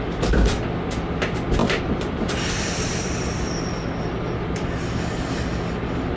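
Body movement on a carpeted floor as a person presses up from a forward fold into a handstand. A dull thump comes about half a second in, then a few lighter knocks and rustles over the next second and a half, and afterwards only faint steady room noise.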